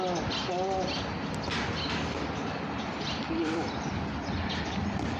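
Small birds chirping in the background, with two short calls about a second apart near the start and a single sharp smack of a boxing glove on a focus mitt a little past four and a half seconds in.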